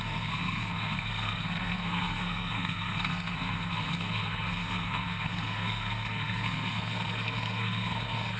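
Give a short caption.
Engine of a handlebar-steered off-road vehicle running at a steady cruising speed, a constant low drone with a rushing noise over it.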